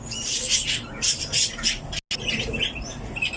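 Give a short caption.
A mixed group of caged songbirds (bullfinches, goldfinches and a golden oriole) chirping and twittering in quick, overlapping calls, with occasional wingbeats as a bird flits between perches.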